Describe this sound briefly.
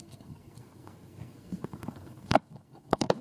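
Handling noise on the recording device: hands fumbling with it right at its microphone, making irregular clicks, knocks and scraping rustles.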